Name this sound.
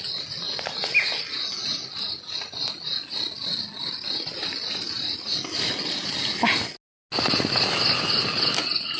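insects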